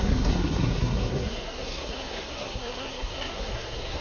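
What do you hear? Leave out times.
A motor vehicle going past.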